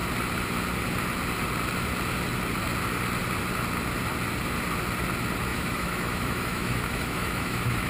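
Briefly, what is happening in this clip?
Steady, faint rushing of a river in flood.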